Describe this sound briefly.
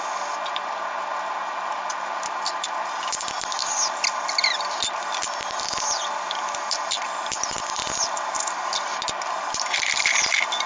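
Sped-up time-lapse audio of a 12-volt linear actuator can crusher: the actuator motor running as a steady high hum, with rapid clicks, crunches and squeaks of aluminium soda cans being loaded and crushed.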